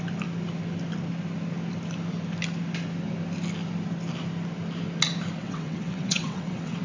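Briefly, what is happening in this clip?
Close-up eating sounds: a person chewing and tearing crisp fried chicken tenders apart by hand, with scattered sharp little crackles and wet mouth clicks.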